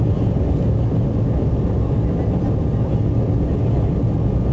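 Steady low rumble of a jet airliner's engines and airframe, heard from inside the cabin while the plane rolls along the ground.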